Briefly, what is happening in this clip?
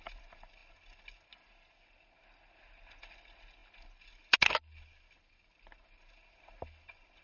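Downhill mountain bike ridden fast over a dirt trail, heard from a helmet camera: a steady rush of wind and tyre noise with the bike rattling, broken by sharp knocks as it hits drops and rocks.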